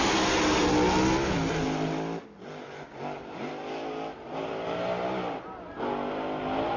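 Two supercharged Pro Mod drag cars launching side by side at full throttle, very loud, the engines rising in pitch with a gear shift about a second in. About two seconds in, the sound drops abruptly to a quieter, more distant engine note that climbs through several upshifts as the cars run down the track.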